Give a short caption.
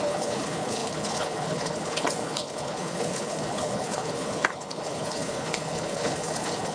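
Wildfire burning through brush and downed logs: a steady hiss of flame with frequent sharp crackles and pops. A steady low hum runs beneath it.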